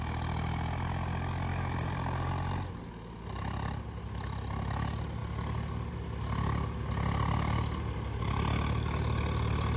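Diesel tractor engine running steadily. It drops back briefly about two and a half seconds in, then picks up again and runs louder toward the end.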